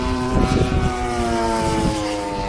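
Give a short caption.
Engine and propeller of a 35% scale Sbach radio-controlled aerobatic plane in flight.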